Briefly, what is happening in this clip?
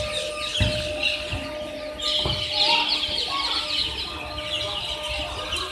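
A large flock of parrots calling all at once, a dense continuous chatter of shrill calls.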